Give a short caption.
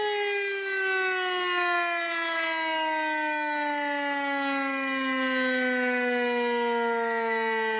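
Tornado warning siren wailing.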